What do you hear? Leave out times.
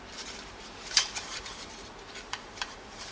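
Plastic housing and small metal parts of a disassembled hair dryer being handled and fitted together: irregular clicks, taps and light clatter.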